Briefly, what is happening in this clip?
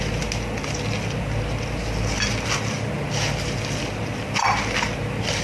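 Hands arranging wet lettuce leaves on a plate: soft small taps and rustles.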